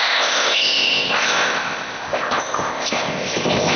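Ball hockey play in an indoor rink: several short, high squeaks, typical of sneakers on the playing floor, over a running clatter of sticks, ball and footsteps that echoes in the hall.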